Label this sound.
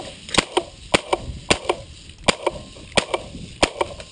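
rifle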